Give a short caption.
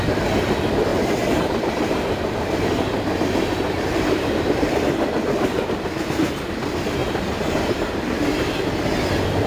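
A long freight train of Norfolk Southern coal hopper cars rolling past: steady heavy rumble with clickety-clack of the wheels over the rail joints.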